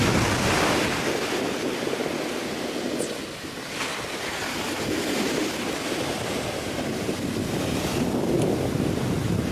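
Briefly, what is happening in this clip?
Ocean surf breaking and washing up a beach, with wind buffeting the microphone.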